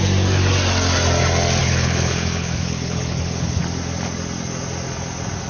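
A motor vehicle passing close by: its low engine hum grows louder to a peak about half a second in, with a rush of road noise, then fades away.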